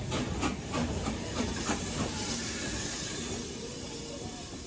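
Steam train moving past at low speed: a regular beat of about three a second gives way about halfway through to a steady hiss of steam as the carriages roll by.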